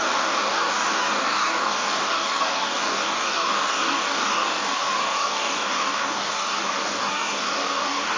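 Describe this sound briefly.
Handheld electric hair dryer running steadily, blowing on a wet dog's coat: an even rush of air with a faint steady motor whine.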